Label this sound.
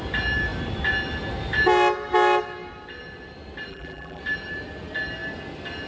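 train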